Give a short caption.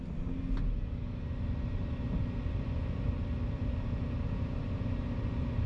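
Volvo EC220 excavator's diesel engine running steadily: a low, even drone with a steady hum over it.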